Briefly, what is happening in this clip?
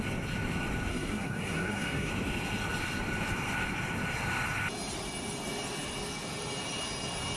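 Twin F119 turbofan engines of an F-22 Raptor running as it taxis: a steady jet whine over a rush of engine noise.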